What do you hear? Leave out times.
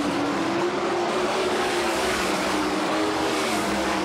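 A field of 410 sprint cars racing, their 410-cubic-inch V8 engines running loud all at once, the overlapping engine notes rising and falling in pitch as the cars speed up and back off around the dirt oval.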